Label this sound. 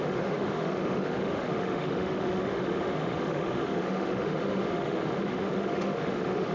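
machine hum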